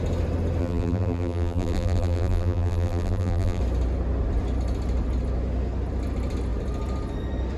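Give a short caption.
Inside the cabin of a New Flyer D60LFR articulated diesel bus under way: the Cummins ISL9 diesel's steady low rumble with road noise and scattered rattles.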